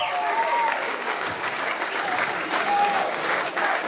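Concert crowd applauding between songs, with a few high cries from the audience in the first second.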